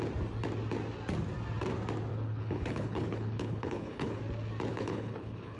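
Aerial fireworks display: a rapid, irregular string of sharp bangs and cracks, several a second, over a steady low hum.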